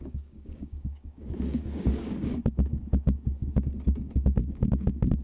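Handling noise from hands knotting a kite bar's elastic safety-release line on a tabletop next to the microphone: a run of irregular small knocks and rubbing over a steady low rumble, with a brief scraping hiss about one and a half seconds in.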